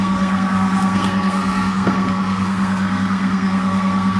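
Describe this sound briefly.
Steady electrical hum of a machine running in a room, with a few short light knocks.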